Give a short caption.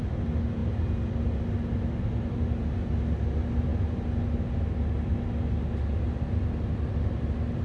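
Steady cabin noise of an Airbus A319-132 in flight, heard beside the wing: the constant drone of its IAE V2500 turbofan engines and rushing airflow, with a low rumble and a steady hum.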